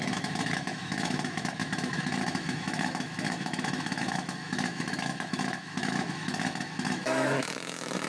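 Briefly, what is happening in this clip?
Turbocharged 2.0-litre 4G63 inline-four of a Mitsubishi Lancer Evo 9 Group N rally car on a Pectel engine ECU, idling with a rough, rhythmic, pulsing beat.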